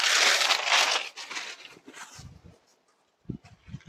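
Loud crinkling rustle of a saree being handled and unfolded, strongest in the first second and a half, then a few soft low thumps.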